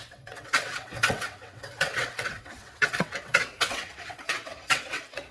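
Metal wire balloon whisk beating pancake batter in a plastic bowl: a quick, uneven clatter of wires against the bowl, about two or three strokes a second.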